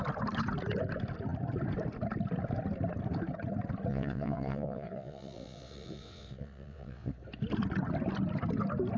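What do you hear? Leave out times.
Scuba diver's breathing heard underwater.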